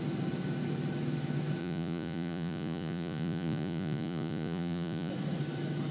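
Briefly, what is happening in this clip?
Boeing 737-800's CFM56 jet engines heard from inside the cabin while taxiing.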